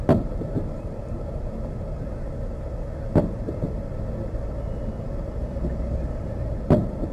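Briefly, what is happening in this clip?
Aerial fireworks shells bursting at a distance.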